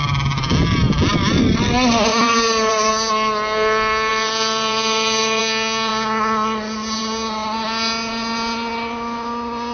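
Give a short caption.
Zenoah two-stroke gas engine of a freshly tuned 1/5-scale RC speedboat running at speed.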